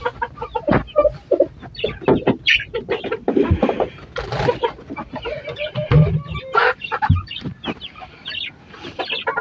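Chickens clucking on and off, mixed with scattered short knocks and clicks.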